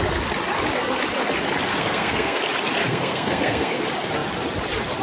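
Shallow mountain creek rushing over rocks: a steady, even splashing hiss of running water.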